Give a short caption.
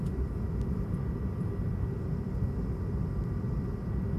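Steady cabin noise inside an Airbus A220-300 on approach: a dense low rumble of airflow and its Pratt & Whitney PW1500G geared turbofan engines.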